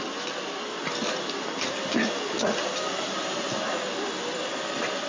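Ecovacs Deebot robot vacuum running on carpet, a steady motor whirr with hiss. Two short, sharp, louder sounds come about half a second apart a little over one and a half seconds in.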